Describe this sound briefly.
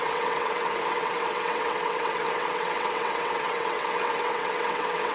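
Super 8 film projector running: a steady mechanical whir with a constant hum that does not change.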